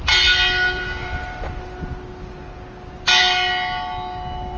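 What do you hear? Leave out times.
A single church bell tolling slowly.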